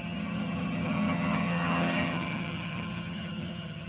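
Suzuki LT50 kids' quad bike's 49cc two-stroke engine running at a steady pitch, getting louder as it passes close by about one and a half seconds in, then fading as the quad rides away.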